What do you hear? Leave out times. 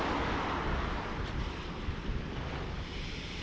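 Small waves breaking and washing up a shingle beach, with wind buffeting the microphone.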